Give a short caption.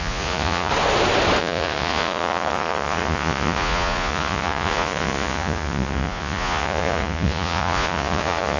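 Small waves breaking and washing up a sandy beach at the water's edge, swelling and easing several times.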